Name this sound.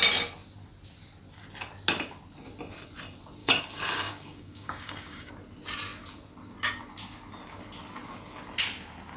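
pots and dishes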